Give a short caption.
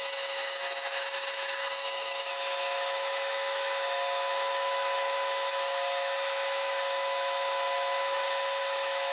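Metal lathe drilling out a steel stub shaft held in its chuck, with a steady machine whine throughout.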